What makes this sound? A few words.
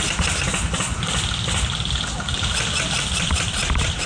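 airsoft gun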